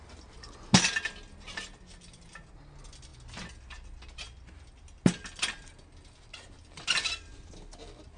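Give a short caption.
Parts of a Craftright folding bench being handled and fitted during assembly, clinking and knocking together in irregular clicks, with a few louder knocks.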